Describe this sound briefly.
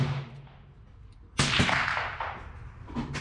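Taurus Model 66 .22 LR rimfire revolver firing.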